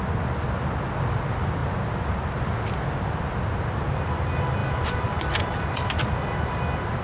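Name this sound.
outdoor ambience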